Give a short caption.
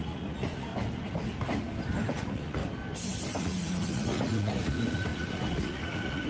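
Trains running side by side on parallel tracks, heard from an open coach doorway: steady wheel-and-rail rumble with irregular clacks over rail joints and points.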